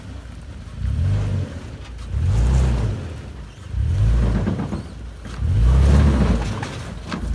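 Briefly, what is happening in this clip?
Toyota Tacoma pickup crawling over boulders at low speed.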